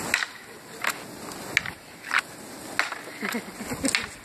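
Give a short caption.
Wooden practice swords, carved from sticks, clacking together in sword sparring.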